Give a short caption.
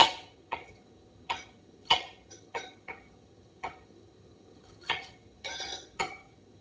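Kitchen knife knocking on a cutting board while slicing a tomato: about a dozen sharp, irregular knocks.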